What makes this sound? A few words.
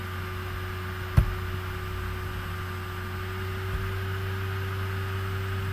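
mains hum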